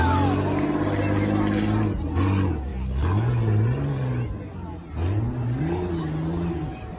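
Jeep Grand Cherokee WJ engines revving hard as the trucks launch and race over dirt jumps, the pitch climbing at the start and then rising and dipping with the throttle. Crowd voices and shouting run over the engines.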